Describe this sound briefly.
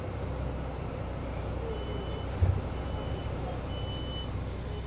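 Cabin of an Alstom Coradia LINT 54 diesel railcar: a low rumble with a run of about eight short high beeps, the door-closing warning.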